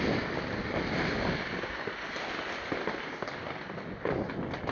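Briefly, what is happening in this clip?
A continuous barrage of fireworks: a dense run of bangs and crackling.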